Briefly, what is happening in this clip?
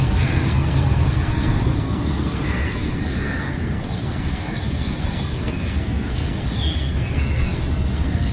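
Birds chirping and calling on and off over a steady low background rumble.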